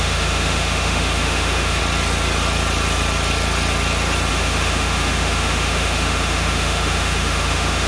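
Freshly rebuilt Kawasaki FH680V V-twin mower engine running steadily at a constant speed.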